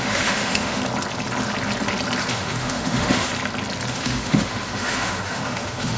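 Chicken gizzards and soup greens sizzling in their sauce in a wok over high heat, while a spatula stirs them and scrapes across the pan.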